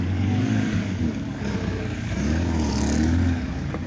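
Off-road 4x4's engine revving up and down as it drives through mud, the pitch rising and falling several times and loudest about three seconds in.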